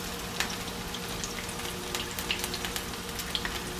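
Shrimp fritters frying in hot oil in a skillet: a steady sizzle with scattered sharp crackles and pops.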